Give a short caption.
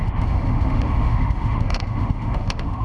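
Wind rushing over the microphone of a camera on a road bike riding fast in a race pack: a loud, steady rumble, with scattered sharp clicks.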